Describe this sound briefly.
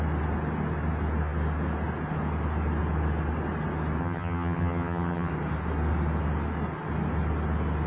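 Airliner cabin noise in flight.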